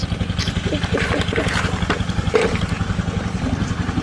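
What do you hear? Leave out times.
A small engine running steadily with a fast low throb.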